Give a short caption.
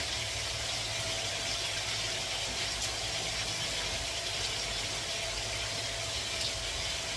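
Steady machine hum with one constant mid-pitched tone, a low rumble and a high hiss, broken by a few faint clicks.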